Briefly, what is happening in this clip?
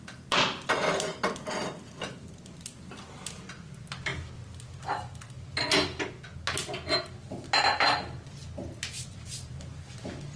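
Metal clinking, knocking and rattling on a cast-iron wood-burning stove as it is tended by hand: irregular strikes and scrapes.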